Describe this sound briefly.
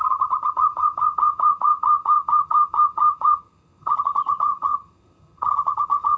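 Zebra dove (perkutut) calling in bursts of rapid staccato cooing notes.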